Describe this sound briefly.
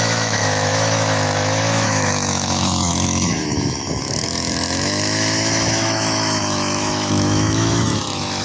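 Small petrol engine of a walk-behind power weeder running under load as it tills between crop rows, its speed rising and falling as it works.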